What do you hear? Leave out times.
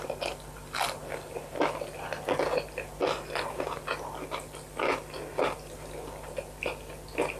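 Chewing and crunching of a crisp pita-bread pizza topped with tuna and sweet corn.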